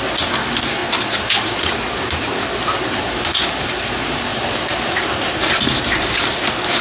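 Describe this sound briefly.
Scattered clicks, taps and light rattles of laptop parts handled by hand: the motherboard and its power-jack cable lifted out of the plastic chassis and set down.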